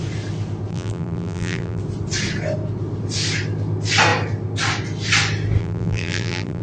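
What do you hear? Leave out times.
Fishing boat's engine running with a steady low hum, and short scrapes and knocks now and then.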